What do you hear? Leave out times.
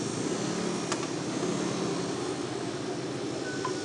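Steady roar of a gas burner under a large pan of boiling broth.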